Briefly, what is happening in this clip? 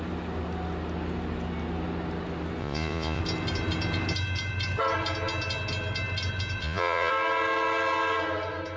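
Diesel passenger locomotive's multi-note horn sounding a long run of about nine blasts, mostly long with a few short, as a train approaches a grade crossing.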